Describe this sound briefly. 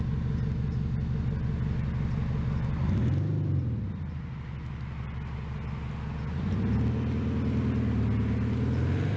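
BMW 530d F10's three-litre straight-six diesel, played through an aftermarket active sound booster whose two sound actuators give it a V8-style exhaust note.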